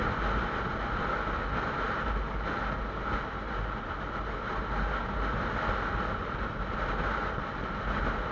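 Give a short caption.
Steady wind rush on the camera microphone, together with a motorcycle's engine and tyre noise at highway cruising speed.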